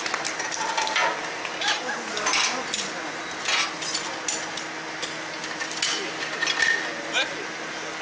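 Metal parts and tools clinking and knocking in quick, irregular strokes as something is rapidly taken apart and put back together, one clink ringing out about six seconds in. Crowd voices run underneath.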